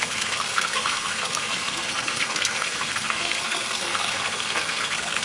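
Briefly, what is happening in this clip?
Steady trickling of running water, a dense fine babble that neither breaks nor changes.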